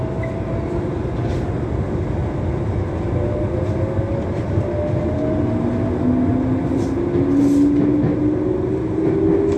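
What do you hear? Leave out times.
Electric commuter train running, a steady rumble of wheels and motors.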